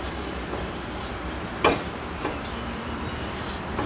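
Wooden spatula knocking and scraping against a nonstick frying pan twice, about two and a half seconds apart, over a low steady hum.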